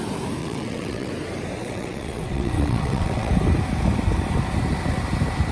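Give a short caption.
Mountain river rapids rushing steadily.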